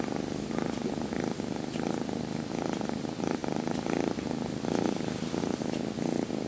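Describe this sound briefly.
Kitten purring steadily and close up, a continuous rapid rumble.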